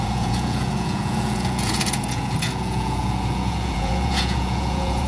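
Hitachi Zaxis 110 excavator's diesel engine running under load while its hydraulic mulcher head grinds chipped oil palm stumps into the ground. There is a steady whine over the engine hum and occasional sharp knocks as wood and soil are struck.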